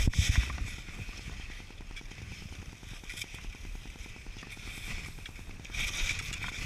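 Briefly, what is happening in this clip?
Skis hissing and scraping over snow through a run of turns, with wind rush and deep thumps on the microphone.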